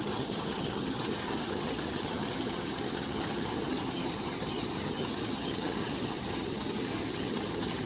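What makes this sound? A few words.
water flow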